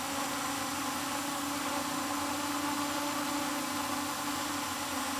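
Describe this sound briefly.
DJI FPV drone's motors spinning at idle while the drone sits armed on the ground: a steady hum with a faint hiss.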